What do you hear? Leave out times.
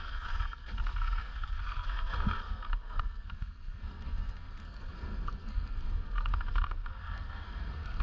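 Wind buffeting the microphone of a downhill skier's action camera, a heavy fluttering rumble, with skis hissing and scraping over groomed snow that swells and fades as the skier turns.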